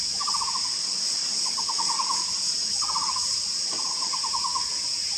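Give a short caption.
Taiwan barbet calling.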